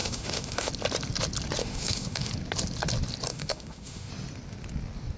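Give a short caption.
Hands squeezing and kneading a wet vegetable-and-herb mash in a plastic bowl.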